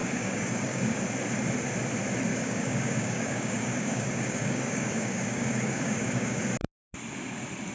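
A steady rushing noise with no distinct events. It cuts out for a moment about six and a half seconds in and comes back a little quieter.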